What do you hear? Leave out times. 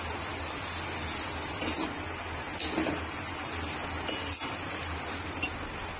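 Metal spatula scraping and tapping against an aluminium kadai as boiled eggs are stirred and fried in thick masala.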